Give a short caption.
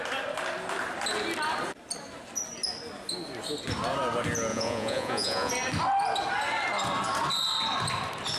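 A basketball dribbling and bouncing on a hardwood gym floor during a game, with spectators' voices shouting and cheering throughout, all echoing in the hall.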